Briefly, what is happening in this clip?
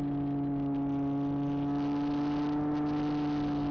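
RC model airplane's motor and propeller heard from the onboard camera, a steady drone whose pitch follows the throttle.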